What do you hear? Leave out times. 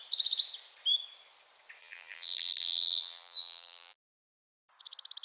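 Songbirds singing fast, varied high trills and chirps in three separate stretches, each cut off abruptly with a short silence between.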